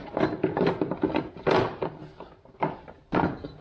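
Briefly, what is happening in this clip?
Irregular knocks, clicks and scrapes of hands fitting bolts and plastic parts around a side-by-side's airbox and frame.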